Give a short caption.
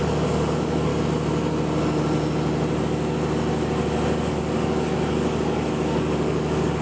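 Fishing boat's engine running steadily, a constant drone with a steady hum over a low rumble.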